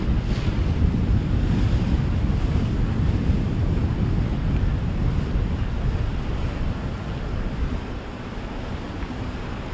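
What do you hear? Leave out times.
Strong wind buffeting the microphone over the wash of surf.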